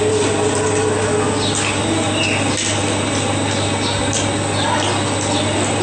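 Eating sounds from two people eating samosas: soft chewing and mouth noises, and a few light clicks and taps as pieces are torn and dipped in a sauce bowl, over a steady low hum.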